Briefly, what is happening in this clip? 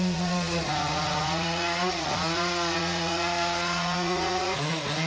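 Stihl two-stroke chainsaw at full throttle cutting through a large log. The engine note dips sharply and recovers again and again as the chain bogs down under load in the wood.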